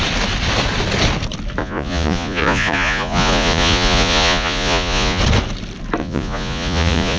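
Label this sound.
groundbait splash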